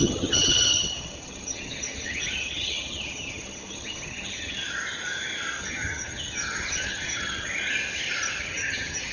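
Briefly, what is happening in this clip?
Forest nature ambience: many birds chirping and calling over a steady high insect drone.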